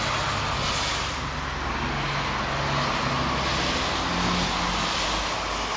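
Cars driving past on a wet road: tyre hiss that swells and fades twice, over a low engine hum.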